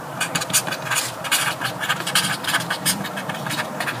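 Pen writing on a sheet of paper: faint, quick scratchy strokes of the tip across the page, one after another, stopping just before the end.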